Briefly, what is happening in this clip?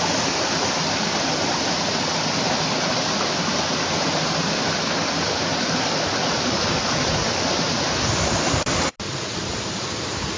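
Steady rush of water from a small waterfall and river.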